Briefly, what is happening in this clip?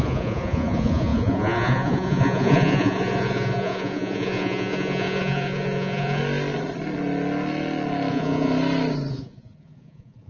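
Buick Gran Sport drag car's V8 running loud and revving, with rising and falling sweeps of engine speed.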